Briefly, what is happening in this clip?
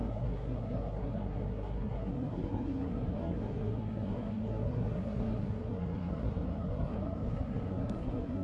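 Volvo B9TL double-decker bus heard from a passenger seat on board while driving: a steady engine drone with road noise and a faint high whine.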